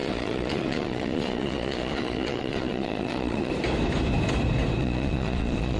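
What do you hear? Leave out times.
R142 subway train running through an elevated station without stopping: a loud rumble with rapid clicking of wheels over the rail joints and a thin high whine on top.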